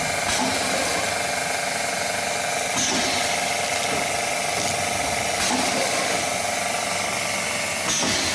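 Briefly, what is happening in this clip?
Ice gel paste packaging machine running its bag-making cycle.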